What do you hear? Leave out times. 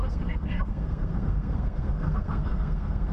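Steady engine and road noise inside the cab of the Dominator 4 storm-chasing vehicle as it drives at speed.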